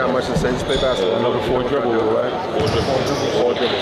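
Basketballs bouncing irregularly on a gym court, with people talking in the background.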